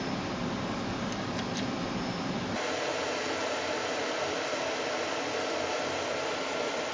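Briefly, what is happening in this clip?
Steady fan noise from the cinema projector's cooling fans.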